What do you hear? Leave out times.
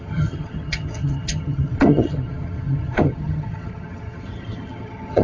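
Scattered sharp metallic clinks and knocks over a steady low hum.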